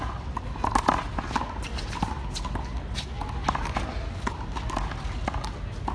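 Handball rally: sharp, irregular smacks of the small rubber ball struck by hand and hitting the concrete wall and court.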